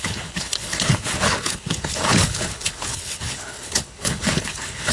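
Old pleated cabin air filter being pulled out of its plastic housing: scraping and rustling of the filter against the housing, with a sharper knock about two and a half seconds in.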